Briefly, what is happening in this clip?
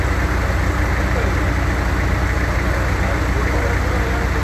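A vehicle engine idling steadily with a low, even hum.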